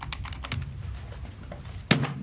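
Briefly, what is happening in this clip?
Kitchen utensils and dishes being handled: a busy, irregular clatter of knocks and clinks, some of them ringing briefly.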